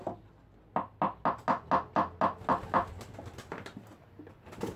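Scraping strokes worked by hand on a plywood speaker box: a quick, even run of about nine strokes, about four a second, then a few fainter ones and one more near the end.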